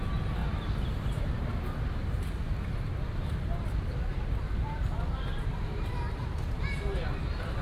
Jieshou Park, Banqiao Dist., New Taipei City - walking in the Park
Walking through the park, sound of the birds, traffic sound, Child